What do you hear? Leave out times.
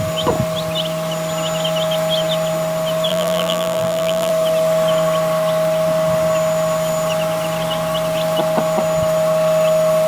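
Young Welsummer–Buff Orpington cross chicks peeping softly and often while huddled under their mother hen, over a steady hum.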